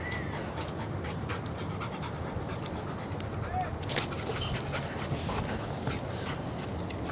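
A large dog panting quietly while it plays with a fish on a line, under steady background noise.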